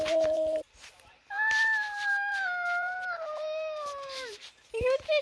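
A person's voice: a held steady note that stops about half a second in, then after a short pause one long note that slides slowly downward over about three seconds, followed by quick short syllables near the end.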